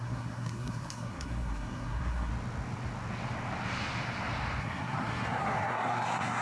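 A car approaching and driving over a railroad grade crossing, its road noise building over the last few seconds, above a steady low hum.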